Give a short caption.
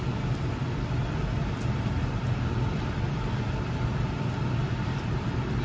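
A steady low mechanical hum over a constant background noise, with a couple of faint clicks.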